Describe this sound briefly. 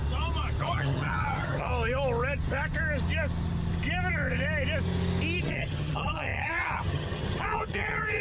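Caterpillar diesel of a 1983 Peterbilt 362 cabover running under load while driving, heard from inside the cab.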